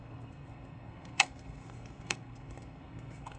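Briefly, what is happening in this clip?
Sharp plastic-and-metal clicks from a Sony MZ-S1 MiniDisc Walkman being handled.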